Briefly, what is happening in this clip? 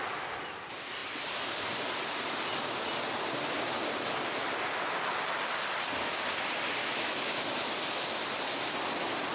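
Ocean surf.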